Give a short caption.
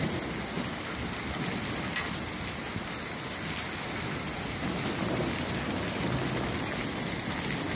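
Hail mixed with rain falling on a cobblestone street: a dense steady hiss of rain with many sharp ticks of hailstones striking.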